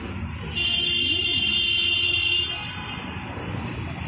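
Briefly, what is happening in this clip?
Busy city-street traffic: a steady rumble of passing cars and motorbikes.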